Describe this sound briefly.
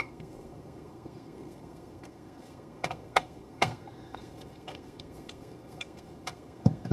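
Irregular sharp clicks and taps of fingers and a small screwdriver working the sheet-metal chassis of an HP T5745 thin client, prying at a small metal cover plate.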